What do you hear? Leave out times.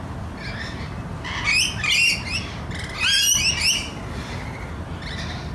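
A flock of rainbow lorikeets calling.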